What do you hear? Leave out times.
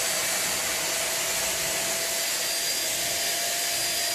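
Deerma DX700 corded stick vacuum cleaner switched off, its motor whine falling away in pitch.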